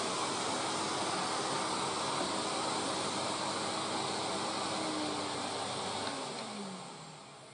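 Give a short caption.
A 1987 Electrolux Z2020 Super Boost cylinder vacuum cleaner running at full suction with a steady rush of air and motor hum.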